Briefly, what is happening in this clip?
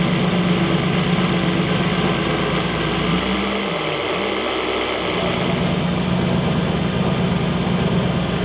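CNC benchtop milling machine with a belt-driven spindle.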